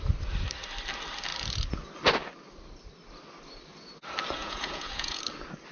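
Fishing reel ratcheting in two bursts of rapid clicking as a hooked carp is played, with a single sharp click between them.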